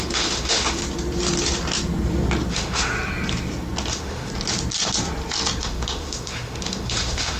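Plastic wrapper of a Panini Prizm basketball card pack crinkling and tearing as it is pulled open by hand: faint scattered crackles, with one sharper crackle a little past the middle.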